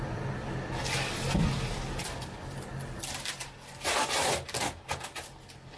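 Handling noises during unpacking: one sharp thump a little under one and a half seconds in, then scattered rustling and knocking, strongest around three and a half to four and a half seconds in, over a steady low hum.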